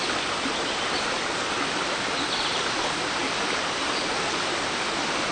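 Steady, even rushing background noise, with a few faint, short, high chirps now and then.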